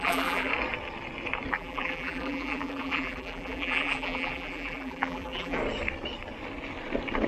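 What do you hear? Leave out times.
Polygon Xtrada 5 mountain bike being ridden over rough dirt and concrete: steady tyre rumble with frequent short knocks and rattles from the bike jolting over bumps.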